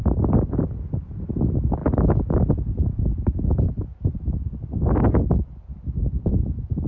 Sound effects > Natural elements and explosions
Rapid Wind at Sedona Vortex Airport
Rapid wind sound, recorded at the area known as the Vortex via Airport road in Sedona, Arizona. The area is known as a natural geomagnetic energy site.
energy, breeze, gust, air